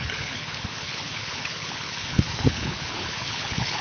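Pump-fed irrigation water pouring from a hose outlet into a field furrow with a steady rushing hiss. A couple of low thuds come a little past halfway.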